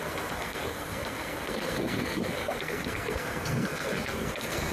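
Water sloshing and splashing against a wooden rowing boat's hull as it moves, with oar blades in the water and small irregular splashes and clicks from about two seconds in.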